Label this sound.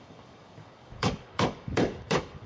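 hammer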